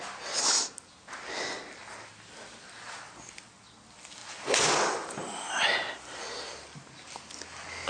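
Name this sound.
breathing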